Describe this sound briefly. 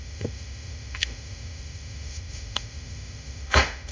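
Hatchet striking a short upright log on a chopping round to split it: sharp wooden cracks, a quick pair and a couple of lighter taps.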